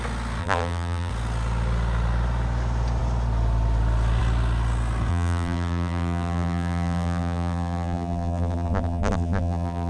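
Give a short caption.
Compact excavator's diesel engine running steadily, its note swelling and easing a few times as the machine works.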